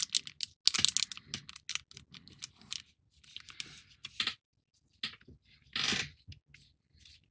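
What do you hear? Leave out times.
Small screws and plastic model parts being handled.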